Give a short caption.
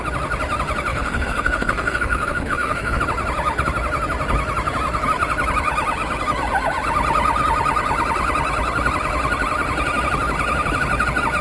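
Electric motor and gear drivetrain of an Axial SCX10 1/10 scale RC crawler whining steadily as it crawls over gravel, the pitch wavering up and down. Heard close up from a camera mounted on the truck.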